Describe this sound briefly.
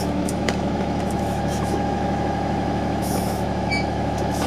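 John Deere compact tractor's diesel engine running steadily, driving the hydraulics of a John Deere 270B backhoe as it digs out a tree stump. A constant higher whine sits over the engine hum, with a few faint clicks.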